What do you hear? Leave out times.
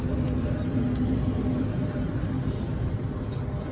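A vehicle engine running steadily with a low, even hum.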